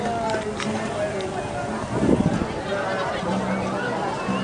Flexeiras, Ceará, Brazil - Crazy tour guide presents the Flexeiras Beach
Crazy tour guide presents the Flexeiras Beach.